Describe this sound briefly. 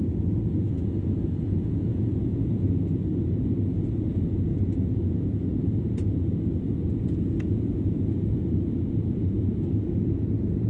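Steady low cabin noise of an Airbus A320-family airliner climbing after takeoff: jet engine and airflow noise heard from inside the passenger cabin.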